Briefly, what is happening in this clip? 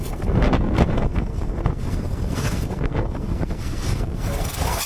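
Heavy wind buffeting the microphone, over the distant rushing of a jet aircraft flying toward the ship.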